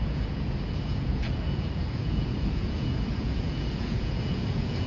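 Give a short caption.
Steady low outdoor rumble.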